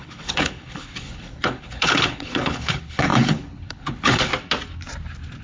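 Plastic side cover of an HP LaserJet 4250 laser printer being slid and seated onto the printer's metal frame: a run of irregular knocks, clacks and short scrapes of plastic against metal.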